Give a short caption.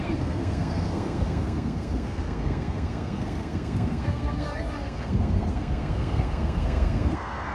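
Outdoor city street ambience of traffic and distant voices.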